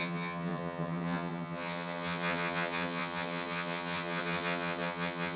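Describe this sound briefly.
Scattered clicks of a utensil against a bowl and pan.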